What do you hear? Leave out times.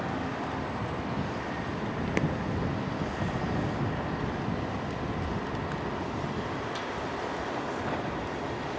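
Heavy demolition excavator at work: its diesel engine runs steadily under a constant clatter of demolition debris.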